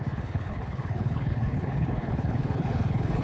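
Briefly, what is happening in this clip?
Motorcycle engine running steadily at low speed while riding along a dirt track, with a rapid, even firing beat.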